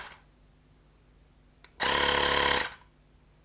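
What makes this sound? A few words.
air pump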